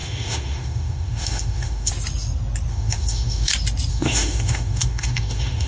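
Small clicks and scraping of a thin metal pick working at a brittle, crumbling plastic wiring connector body, breaking its side away, with one sharp click about two-thirds of the way through. A steady low hum runs underneath.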